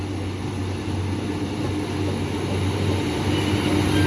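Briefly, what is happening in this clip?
Class 175 diesel multiple unit running at the platform.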